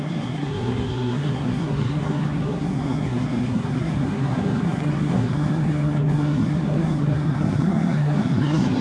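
Steady engine drone from fire engines running at the fire scene, a constant low hum under an even hiss, which cuts off suddenly near the end.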